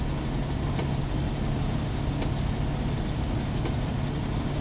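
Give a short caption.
Steady in-cab noise of a truck driving on a wet highway: a low, even engine drone over the hiss of tyres on the wet road.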